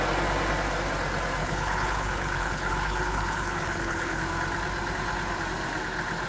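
UAZ-469's engine idling steadily.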